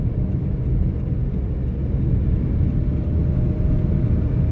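Engine and road noise inside the cabin of a 2008 Toyota Corolla Allion with the 1.5 L 1NZ-FE engine on a test drive: a steady low rumble that grows a little louder as the car accelerates.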